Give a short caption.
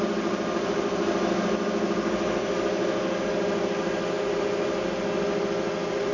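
Hwacheon Hi-Tech 200A CNC lathe running with its spindle and chuck turning: a steady hum with a whine.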